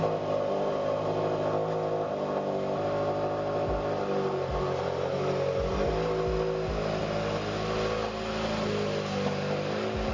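Subaru WRX engine running at idle just after starting, as the car rolls slowly out of a garage.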